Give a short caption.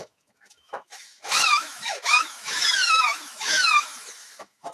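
Hand saw cutting a wooden batten in four bursts of quick back-and-forth strokes, each stroke a rasp with a whistling tone that bends up and down, with short pauses between bursts.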